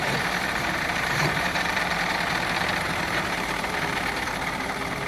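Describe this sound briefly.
Case 770EX backhoe loader's turbocharged 3.9-litre FPT diesel engine working under hydraulic load, its pitch rising and falling as the loader bucket lifts and pushes a boulder.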